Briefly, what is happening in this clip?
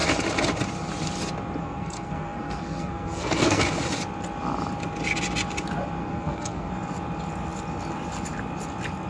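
Someone chewing a fast-food burger and fries.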